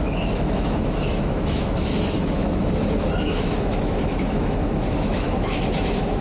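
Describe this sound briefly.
Running noise inside a Brussels STIB PCC tram on the move: a steady rumble from the wheels and running gear, with frequent clicks and knocks from the rails.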